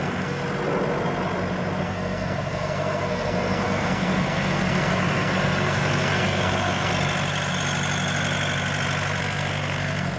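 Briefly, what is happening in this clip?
Volvo EW55 wheeled excavator's diesel engine idling steadily.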